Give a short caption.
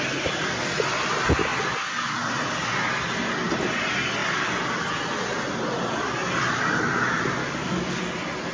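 Electric hand dryer running with a loud, steady rush of air.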